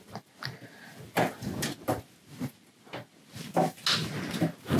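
Lenormand cards being dealt from the deck onto a table: a string of irregular soft taps and slides as the cards are pushed off the pile and set down one after another.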